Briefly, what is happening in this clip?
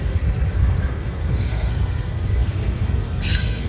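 Freight cars of a Great Lakes Central Railroad train rolling past, giving a steady low rumble of wheels on rail.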